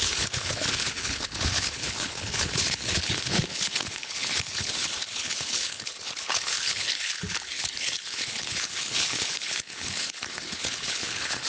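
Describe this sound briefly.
Euro banknotes being crumpled and rustled between two hands, a dense, continuous papery crackling.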